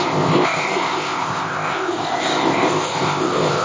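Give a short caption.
Several 125 cc two-stroke underbone racing motorcycles being ridden hard as a close pack, their engines rising and falling in pitch over and over with throttle and gear changes through the corners.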